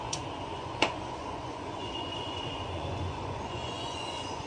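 A steady mechanical whir or rumble, with a faint high whine over it and two sharp clicks in the first second, the second one louder.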